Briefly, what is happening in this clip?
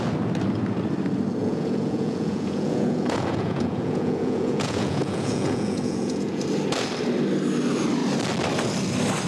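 Steady drone of aircraft engines over a string of sharp bangs from pyrotechnic charges going off in the harbour, some throwing up water.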